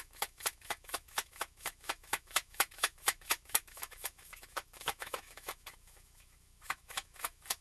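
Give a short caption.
Tarot deck being shuffled overhand.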